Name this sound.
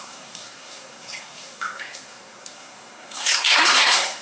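bath water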